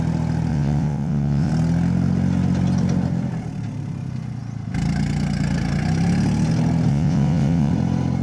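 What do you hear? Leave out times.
Yanmar C30R crawler carrier's diesel engine running as the tracked dumper drives, its pitch rising and falling with the throttle.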